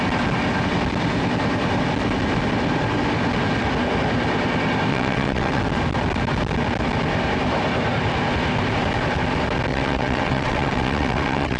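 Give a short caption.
Passenger train running at speed: a loud, steady rumble and rattle of the coach and its wheels on the rails, with a few faint clicks.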